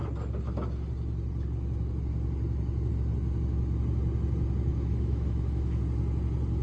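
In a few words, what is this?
truck engine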